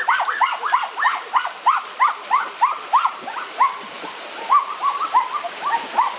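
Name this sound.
dog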